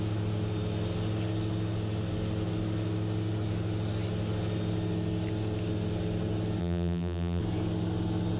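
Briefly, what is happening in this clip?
A gyrocopter's engine and propeller droning steadily in flight, heard from inside the cockpit, over a constant rush of air.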